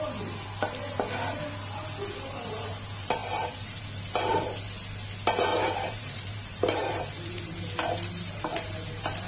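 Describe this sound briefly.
A spatula stirring and mixing flattened-rice (poha) pulao in a nonstick frying pan, with irregular scrapes and taps against the pan as the food fries and sizzles. A steady low hum runs underneath.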